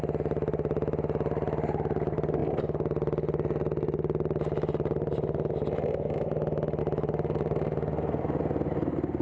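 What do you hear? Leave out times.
Enduro dirt bike engine running at a steady speed close to the microphone.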